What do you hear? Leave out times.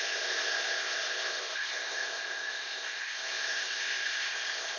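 A power tool runs steadily.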